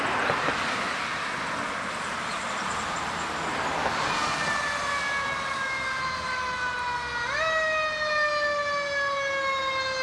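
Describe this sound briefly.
Siren of a 1995 Seagrave Marauder fire engine responding.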